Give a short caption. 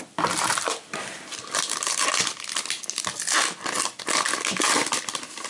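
A few light clicks.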